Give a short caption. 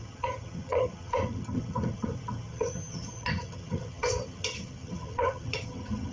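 Wooden spatula stirring chopped onions in hot oil in a nonstick pot, with irregular clicks and scrapes of the spatula against the pot over a faint sizzle.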